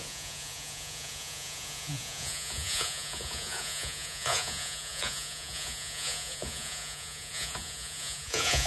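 Pork pieces with onion and spice paste sizzling in a steel kadai while a metal spoon stirs them, knocking and scraping on the pan with scattered clicks. The sizzling and stirring get louder about eight and a half seconds in.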